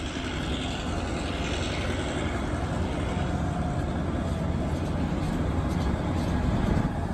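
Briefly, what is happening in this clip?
A steam locomotive and a diesel locomotive hauling passenger carriages pass close by: a loud, steady rumble of engines and wheels.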